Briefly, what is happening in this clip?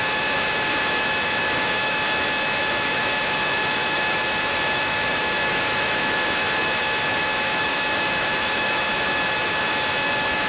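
Cobra 2814 2100 kV brushless motor spinning an APC 6x5.5 propeller on a Hardcore 44 flying wing, heard from the onboard camera: a loud high whine held at one steady pitch at high throttle, over a steady rush of air noise.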